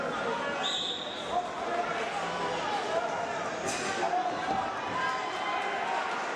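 A referee's whistle blows once, short and shrill, about half a second in, the signal to start wrestling from the referee's position. It sounds over steady crowd chatter in a large gym. A sharp slap comes about three and a half seconds in.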